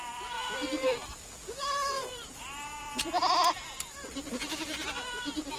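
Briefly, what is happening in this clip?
A herd of goats bleating, with many short calls that overlap and repeat throughout.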